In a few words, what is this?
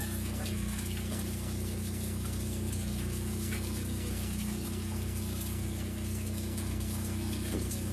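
rooster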